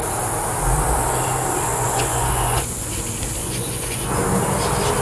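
A steady, high-pitched insect trill, like crickets, over a low hum.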